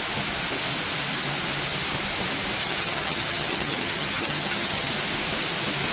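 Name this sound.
waterfall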